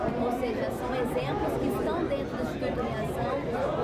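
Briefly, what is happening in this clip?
Many overlapping voices of a crowd of children and adults chattering at once, echoing in a large hall.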